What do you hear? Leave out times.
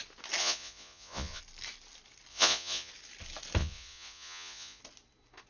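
Trading-card hobby box and its wrapped card packs being handled and opened: crinkling and tearing of the pack wrappers.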